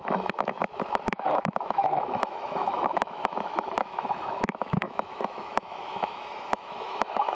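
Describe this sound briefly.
Underwater water noise, gurgling and rushing, with many sharp clicks scattered at irregular intervals.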